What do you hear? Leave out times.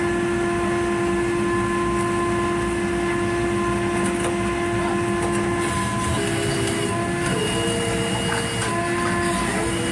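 Steady, loud hum of dockside machinery.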